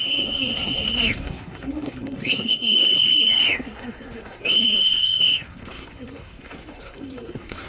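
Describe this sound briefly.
Racing pigeons cooing in a loft.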